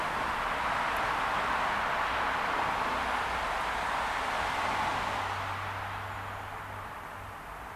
This recording was made using a Zoom H4N. The recorder was positioned under the A38 so echoing traffic can be heard as well as the traffic above. This is one of the crossing points of Devon Wildland- with this level of noise would wildlife use this underpass to cross?...This recording is part of a series of recordings that will be taken across the landscape, Devon Wildland, to highlight the soundscape that wildlife experience and highlight any potential soundscape barriers that may effect connectivity for wildlife.